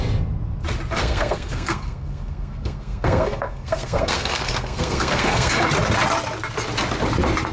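Empty aluminium drink cans, plastic bottles and wooden boards clattering and scraping inside a dumpster as trash is shifted by hand. There are irregular knocks and rattles throughout, with louder knocks about three seconds in and near the end.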